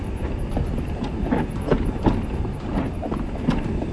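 Mountain bike rolling over rough rock, with irregular clunks and rattles from the bike and a steady low rumble underneath.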